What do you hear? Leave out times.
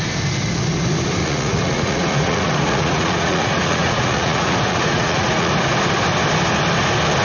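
Twin J79 turbojets of an RF-4E Phantom II.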